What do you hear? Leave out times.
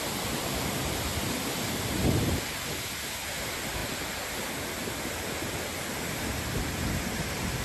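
Steady, loud roar of the Bad Gastein waterfall, water crashing down over rocks.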